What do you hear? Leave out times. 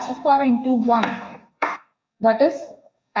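Chalk knocking and scraping on a blackboard while writing, with a woman's voice talking over it.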